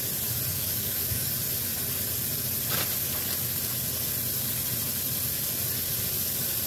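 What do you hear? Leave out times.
Vegetables sizzling steadily in a covered frying pan on an electric burner turned up to high, with a few faint pops.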